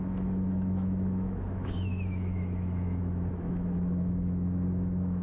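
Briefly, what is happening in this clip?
Car engine and tyre noise heard from inside the cabin at speed: a steady low drone.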